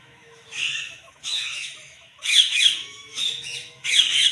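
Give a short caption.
Rose-ringed parakeets (Indian ringnecks) squawking.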